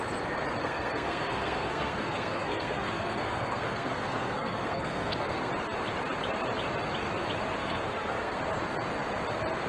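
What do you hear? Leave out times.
Steady hiss of a trail camera's microphone outdoors, with a few faint distant bird calls and faint high ticking.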